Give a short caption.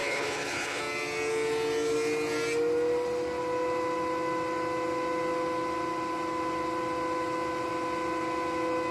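Benchtop thickness planer running with a high, steady motor whine. A harsh cutting noise sets in and the whine drops in pitch while a maple board feeds through under load.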